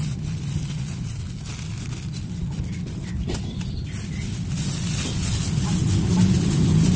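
Plastic bags crinkling and rustling as they are handled, louder and crackling in the second half when the black carrier bag is worked, over a steady low background hum.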